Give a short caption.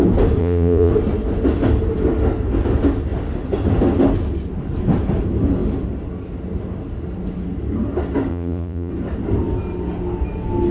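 Keikyu 1000 series electric train with Toyo IGBT-VVVF traction equipment, running sound heard inside the car: a steady rumble of wheels on rail with scattered track-joint clicks and a motor hum.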